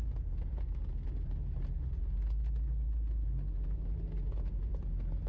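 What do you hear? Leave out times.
Jeep Wrangler TJ engine running with a steady low rumble, its pitch rising and falling a few times, with scattered sharp clicks and knocks over it.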